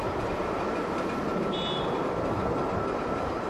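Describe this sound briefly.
Twin jet engines of a Boeing 737-800 airliner at takeoff thrust.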